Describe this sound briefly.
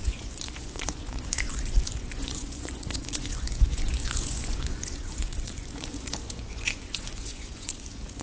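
Close-miked soft, wet clicks and squishes of oiled hands massaging skin, scattered irregularly throughout.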